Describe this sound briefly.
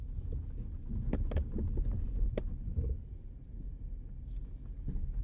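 Off-road vehicle crawling down a rough dirt trail: a steady low engine and drivetrain rumble, with frequent clatters and knocks as it jolts over ruts and rocks.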